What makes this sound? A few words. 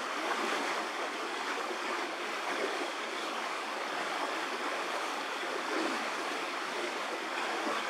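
ambient noise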